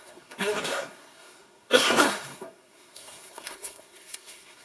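A person clears his throat about half a second in, then gives one loud cough about two seconds in. After that there are only faint clicks of handling.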